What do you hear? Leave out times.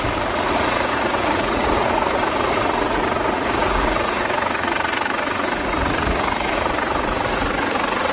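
AgustaWestland AW139 helicopter flying low and close: a steady, loud rush of main-rotor noise with a thin high whine from its twin turboshaft engines running through it.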